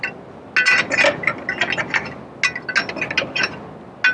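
Tire bar clinking against a semi truck's inner dual wheel as it is pried and worked off the hub: a series of light, irregular metallic clicks.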